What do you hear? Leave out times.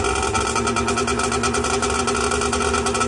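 A 1992 Sea-Doo GTS jet ski's two-stroke engine starting suddenly and running loud and steady out of the water, started to check for water in the engine.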